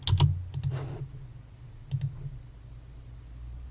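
A few computer mouse button clicks, some in quick pairs, in the first two and a half seconds, over a faint steady low hum.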